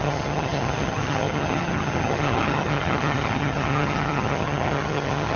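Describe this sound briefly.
Railway passenger coaches rolling past along a platform, a steady rumble of wheels on rail.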